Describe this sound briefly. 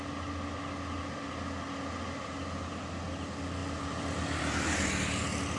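Heavy truck traffic approaching: a low, steady engine drone that grows gradually louder as the convoy nears.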